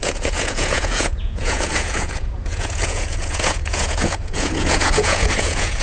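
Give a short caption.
Kitchen knife sawing back and forth through charred, stiffened aluminium-foil wrapping around a roasted chicken: a dense, rasping scrape of rapid strokes.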